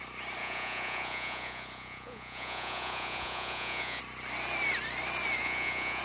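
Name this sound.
power drill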